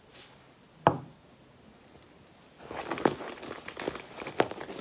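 Hands rummaging through a packed makeup pouch. A single sharp tap comes about half a second in, and from about halfway a stretch of rustling follows, with small clicks of cosmetic items knocking together.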